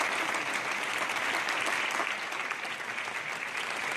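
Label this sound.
applause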